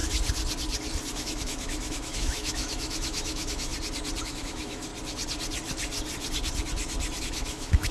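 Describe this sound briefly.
Bare hands rubbing together right up against a condenser microphone: a quick, continuous run of dry skin-on-skin swishes.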